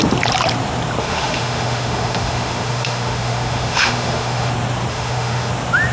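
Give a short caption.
Scattered knocks and clicks from a fishing kayak and its gear.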